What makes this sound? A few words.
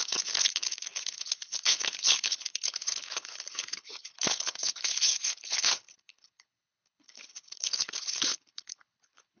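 foil wrapper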